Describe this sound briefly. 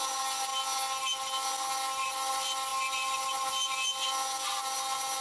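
Wood lathe running while a turning tool cuts a spinning resin-cast piece.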